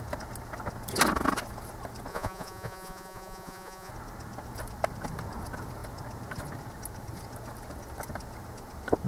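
Workbench handling noise during hand soldering: a steady low hum under mostly quiet work, a short scuffle about a second in, and a cluster of knocks and rattles near the end as tools and solder are picked up and put down.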